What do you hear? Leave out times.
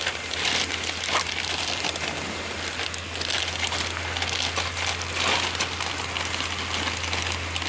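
Wind rumbling steadily on the microphone under a hiss, with scattered short crackles and rustles.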